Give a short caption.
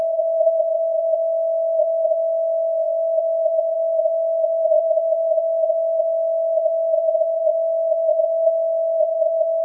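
A steady 639 Hz pure sine tone, held at one unchanging pitch and level.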